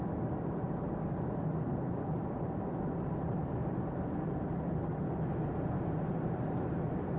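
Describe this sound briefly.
Steady cabin roar inside a Boeing 737-300 at cruise: airflow and engine noise from its CFM56 turbofans, heavy in the low and middle range with a low hum underneath.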